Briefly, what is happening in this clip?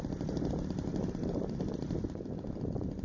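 Small engine of a radio-controlled model airplane idling on the ground.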